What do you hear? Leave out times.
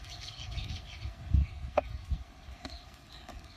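Small songbirds chirping and twittering.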